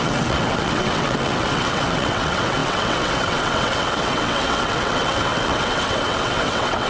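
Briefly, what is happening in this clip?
Sawmill machinery running with a steady high whine.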